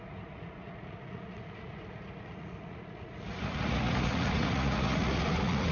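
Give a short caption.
Delmarva Central Railroad diesel locomotives running past slowly, their engines making a steady low drone.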